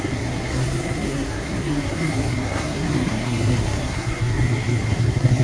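Bakery conveyor oven running with a steady low rumble, growing a little louder near the end.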